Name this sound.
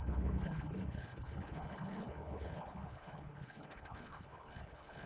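cricket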